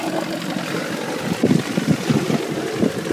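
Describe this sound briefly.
Steady low hum on a small boat, with wind on the microphone.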